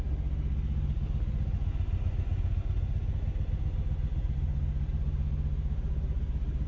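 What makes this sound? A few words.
scooter engine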